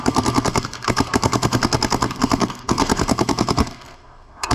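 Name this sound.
paintball marker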